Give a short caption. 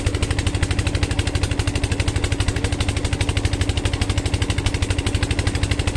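Engine driving a tubewell pump, running at a fast, even knocking beat, over the rush of water gushing from the outlet pipe into the concrete tank.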